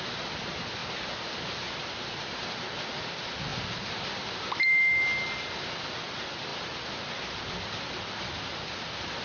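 Steady rain falling on a concrete yard and its puddles. About halfway through, a single short, clear ding rings out over it.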